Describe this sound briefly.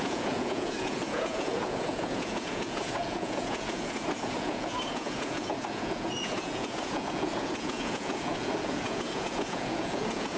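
Freight train cars rolling steadily past close by: steel wheels running on the rails as tank cars and boxcars go by.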